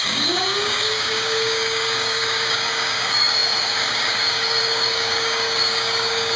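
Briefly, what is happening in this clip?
Festool Domino DF 500 joiner starting up and running steadily while plunge-cutting slots for 6 mm dominoes in a wooden rail, its dust extractor drawing through the attached hose. The motor spins up quickly to a steady whine that holds at an even level.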